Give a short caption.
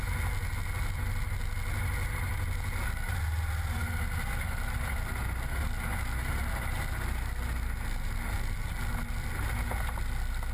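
Honda Varadero motorcycle engine running steadily while riding a rough dirt track, mixed with a low rumble of wind on a helmet-mounted microphone.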